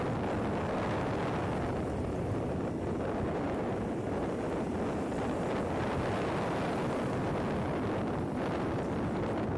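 Rough sea: surf breaking and foam washing up the sand, with strong wind rumbling on the microphone. The sound is loud and steady.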